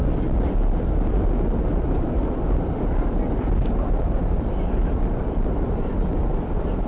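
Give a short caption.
Vintage IND R1/9 subway car running at speed, heard from inside.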